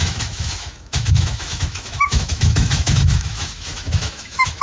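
Cavapoo puppies scuffling on a cushioned crate bed: continual rustling and soft thumps, with a brief high puppy whimper about two seconds in and a couple more near the end.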